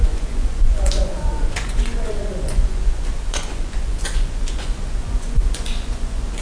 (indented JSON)
{
  "title": "Ku Dziurze valley, Dziura Cave, water drops",
  "date": "2011-09-05 18:02:00",
  "latitude": "49.27",
  "longitude": "19.94",
  "altitude": "1040",
  "timezone": "Europe/Warsaw"
}